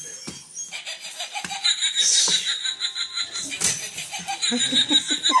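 A person laughing in short, soft chuckles, coming in bursts toward the end.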